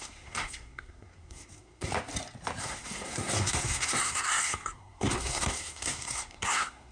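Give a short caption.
Clear plastic packaging bag crinkling and rustling as it is handled and opened around a small plastic part, with a folded paper leaflet and a cardboard box rustling too. The sound comes in irregular loud bursts.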